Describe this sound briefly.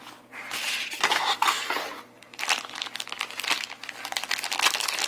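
Knife packaging handled by hand: a cardboard box opened and a folding knife taken out of its crinkling clear plastic bag, with irregular rustles and a few sharp clicks.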